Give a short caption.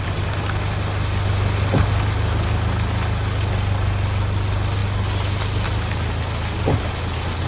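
Low, steady rumble of a car engine running, heard from inside the car.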